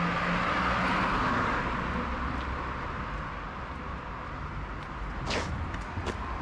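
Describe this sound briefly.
A car driving past.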